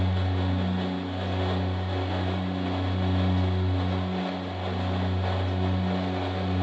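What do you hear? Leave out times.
Vertical machine spindle running, its cutter working in the bore of a lost-wax cast steel crosshead.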